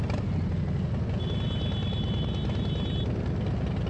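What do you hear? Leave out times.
Harley-Davidson V-twin motorcycle engines running at low revs, steady and loud.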